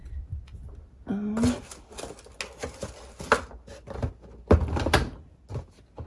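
Cardboard doll box and packaging being handled: rustling with scattered clicks and knocks, loudest around five seconds in.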